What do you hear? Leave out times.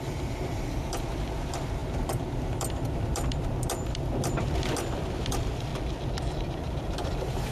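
Car interior during a rainstorm: the car running with a steady low rumble while raindrops tick and patter on the roof and windows.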